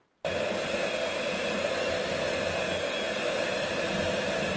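Electric hand mixer running steadily, its beaters churning carrot cake batter in a glass bowl. The motor sound starts abruptly about half a second in.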